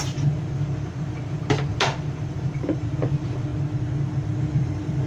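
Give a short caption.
Baby squid adobo simmering in a covered frying pan: liquid bubbling and sizzling under the glass lid.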